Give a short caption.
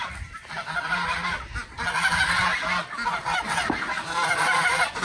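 A flock of domestic geese honking continuously, mixed with chickens, as the poultry crowd in for feed.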